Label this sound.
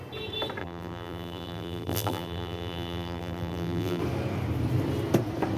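carding machine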